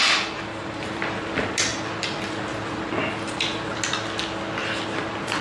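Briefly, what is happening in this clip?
Eating by hand, mutton curry and chitau pitha rice pancakes: scattered wet mouth clicks, smacks and squelches of fingers in the curry.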